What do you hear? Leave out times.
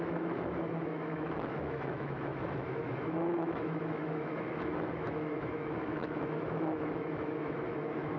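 Engines of an XCat offshore racing catamaran running at speed: a loud, steady drone over a rushing noise.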